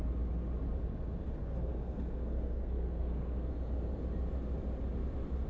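Steady low drone of engine and road noise inside the cab of a Hino tractor-trailer under way.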